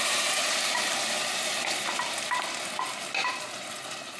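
Hot oil sizzling as crushed tomato is poured onto sautéed onion and green pepper in a stainless steel pot, the sizzle fading as the tomato covers the pan. A wooden spoon scrapes the tomato out of the dish, with several light knocks, the loudest about three seconds in.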